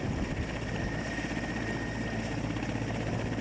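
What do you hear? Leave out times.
Indian Air Force Mi-17 helicopter running on the ground: steady turbine whine with the rotor noise underneath.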